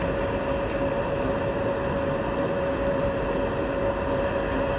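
Steady background drone: a constant hum over an even hiss, unchanging.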